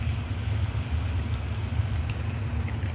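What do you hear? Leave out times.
Brandy splashed into a hot frying pan of chicken livers, the pan sizzling with scattered small crackles. Under it, a steady low hum.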